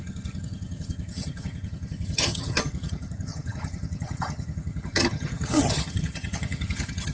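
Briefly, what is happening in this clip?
Shallow muddy water splashing and sloshing as barefoot feet and hands work through it, feeling for fish by hand.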